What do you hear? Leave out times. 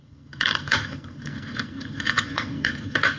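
Clicks and scraping of hard plastic as a Sanrenmu 4079 folding pocket knife is handled in and pried out of its moulded plastic box insert.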